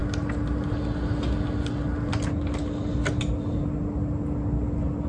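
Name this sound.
cassette deck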